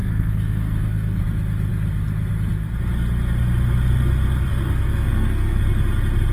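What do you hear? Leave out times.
Cirrus SR20's piston engine and propeller heard from inside the cabin, running steadily at low power while taxiing.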